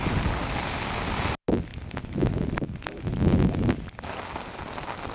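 Steady hiss of rain and running floodwater, cut off briefly about a second in, with low rumbling bumps between about one and a half and three and a half seconds in.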